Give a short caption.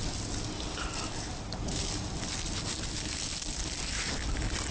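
Crinkling, rustling handling noise with many scattered sharp clicks, from a catfish being handled and put into a floating mesh fish basket beside a kayak.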